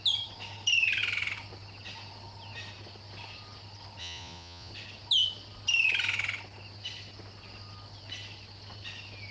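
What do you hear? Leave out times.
Wild birds calling over a steady insect hiss.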